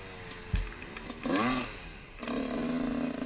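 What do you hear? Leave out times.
Dirt bike engine revving in repeated short bursts, the pitch rising and falling as the throttle is opened and closed over rough trail. Clatter and knocks from the bike bouncing over the ground come in between.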